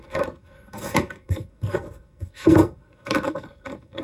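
Plastic pages and a tracker sheet in a ring-bound cash-envelope binder being handled: a run of short rustles, taps and clicks, the loudest about two and a half seconds in.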